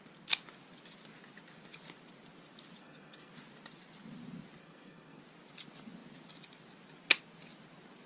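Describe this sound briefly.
A Corsair DDR3 laptop memory stick being pressed down into the memory slot of a 2011 MacBook Pro.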